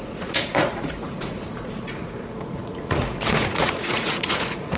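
Cellophane treat bags crinkling as a hand handles them inside a paper shopping bag, in scattered short rustles, the loudest about three and a half seconds in.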